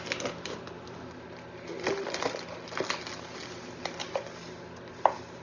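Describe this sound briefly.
Plastic sugar bag crinkling and rustling as sugar is scooped out with a tablespoon.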